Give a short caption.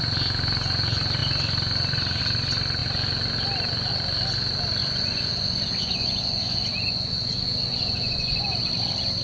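A faint, steady high-pitched insect drone.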